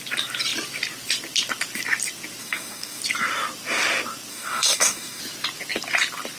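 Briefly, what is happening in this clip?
A person chewing and eating a soft meal of eggs and ramen noodles close to the microphone, with many irregular sharp mouth clicks and smacks.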